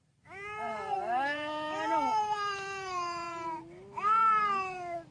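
A toddler crying: one long, wavering wail, then a second, shorter cry near the end.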